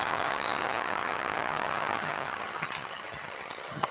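Outdoor ambience: a steady rushing hiss that fades out about three seconds in, with faint high bird chirps over it.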